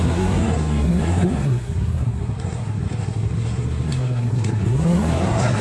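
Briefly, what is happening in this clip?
Side-by-side UTV engine revving hard under load on a steep rock climb.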